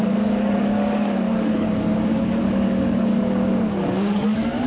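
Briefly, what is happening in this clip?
Beagle Drone FPV quadcopter's motors humming in flight, heard from the camera mounted on the drone.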